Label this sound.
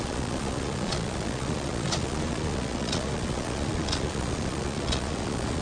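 wall clock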